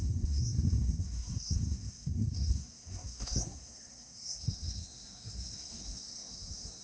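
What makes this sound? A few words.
bird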